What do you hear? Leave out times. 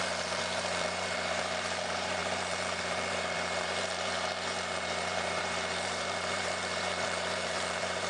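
Six-cylinder John Deere diesel engine running steadily under load, driving a high-pressure irrigation pump, with a steady high whine over the low drone.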